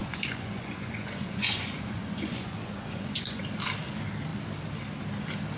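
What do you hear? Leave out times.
Close-miked eating of fried fast food: chewing with scattered crisp crunches and crackles.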